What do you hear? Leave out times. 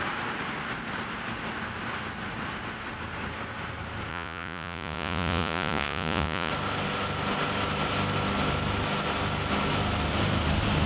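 Twin MerCruiser 7.4L big-block V8 inboards of a Formula 330 Sun Sport cruiser running at speed, with wind and water rushing past.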